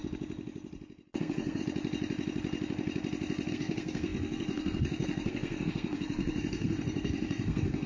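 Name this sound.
engine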